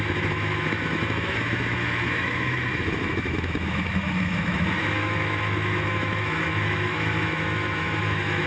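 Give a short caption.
IMCA Stock Car's V8 racing engine at race throttle, heard from inside the cockpit.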